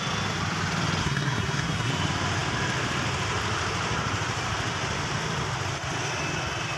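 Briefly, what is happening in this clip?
Busy two-wheeler road traffic: motor scooter and motorcycle engines running under steady road and wind noise.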